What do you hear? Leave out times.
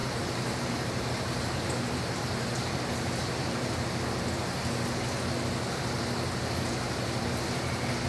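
Steady rain-like rushing of running seawater in a lab aquarium tank, with a low steady hum underneath.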